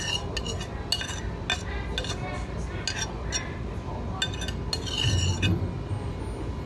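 Cutlery and dishes clinking at a dinner table: a string of about a dozen sharp clinks and taps, some ringing briefly, as food is spooned from plates into takeout containers.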